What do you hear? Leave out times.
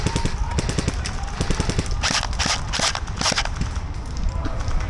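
Airsoft guns firing in a skirmish.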